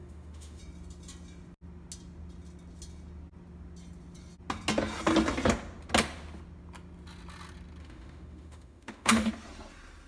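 The drawer basket of a GoWise USA air fryer clattering and clunking as it is pushed into the fryer, a burst of knocks and rattles about four and a half seconds in, then a single sharp knock about nine seconds in.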